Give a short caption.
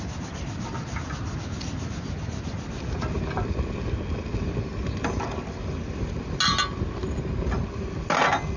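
A peeled potato scraped down a metal box grater, a steady run of rasping strokes in two bouts. Later come a few sharp clicks.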